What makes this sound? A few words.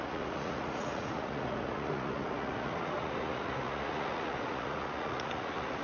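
subway train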